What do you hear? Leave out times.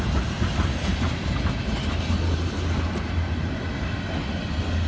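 Slow freight train's tank cars and covered hoppers rolling past with the brakes applied on wet rail.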